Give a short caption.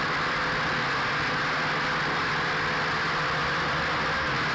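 A small camera quadcopter's motors and propellers whining steadily, heard loud and close through its own onboard camera. The pitch wavers a little as the throttle changes.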